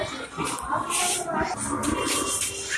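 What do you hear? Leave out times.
Indistinct background voices of several people talking at once.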